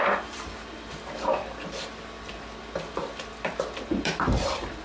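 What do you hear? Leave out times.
Wooden spatula stirring thick okra soup in a pot: wet scraping with scattered sharp knocks of the spatula against the pot.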